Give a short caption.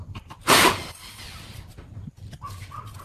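A wooden stick scraping thick glue across the faces of wooden blocks: about nine short scraping strokes at irregular intervals, with quieter handling of the blocks in between.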